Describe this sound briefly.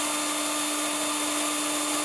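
Vacuum-cleaner-type universal motor blower on a wood gasifier's flare pipe running steadily: a loud, even whine with several steady tones over a hiss.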